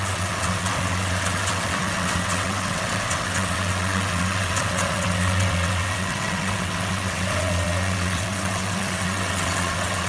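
Rice combine harvester running steadily as it harvests through a paddy field: a low, even engine drone that swells a little around five and a half and seven and a half seconds in.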